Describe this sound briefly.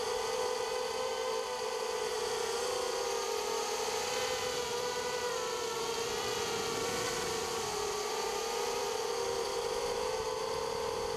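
A hexacopter's six 2300 kV brushless motors and propellers buzzing in flight, heard from on board. The several close whines waver and shift in pitch together as the throttle changes, over a low rushing noise.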